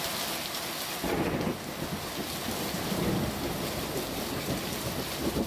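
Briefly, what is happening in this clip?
Heavy rain pouring steadily during a thunderstorm.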